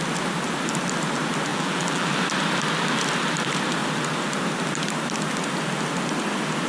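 Steady hiss of wind-driven heavy snowfall, with a handful of sharp ticks as snowflakes strike the camera.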